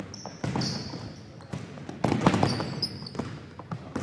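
A basketball bouncing on a hardwood gym floor as it is dribbled at speed, a few irregular thumps. Sneakers squeak on the floor twice, briefly.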